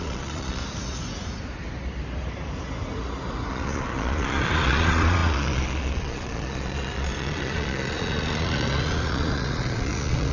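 Road traffic on a city street: a steady rumble of passing cars, with one vehicle passing close about halfway through, the loudest moment, and an engine hum running on after it.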